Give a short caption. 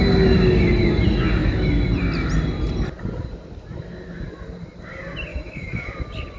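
A nordbahn Stadler FLIRT electric multiple unit running close by, with a low rumble and a falling whine that fade as it goes.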